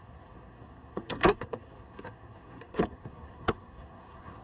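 Plastic dashboard trim piece being pulled loose by hand, its retaining clips snapping and knocking: a quick cluster of clicks about one and a half seconds in, then single sharp snaps at about three seconds and shortly after.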